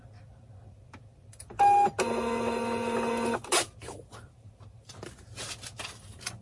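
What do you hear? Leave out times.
A short beep.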